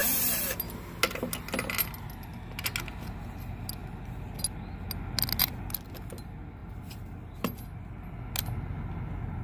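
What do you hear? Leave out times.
Scattered light metal clinks and knocks of sign-mounting hardware being handled and fitted.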